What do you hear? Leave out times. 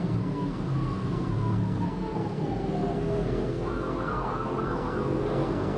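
An emergency-vehicle siren: a long wail falling slowly in pitch.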